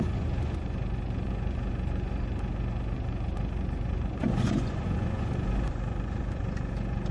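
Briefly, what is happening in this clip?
Steady engine and road rumble of a moving car, heard from inside the cabin.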